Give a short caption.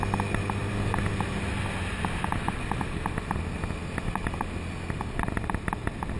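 Motor scooter riding along a concrete road: the engine's low hum fades and returns as the speed changes, under a steady rush of road and wind noise.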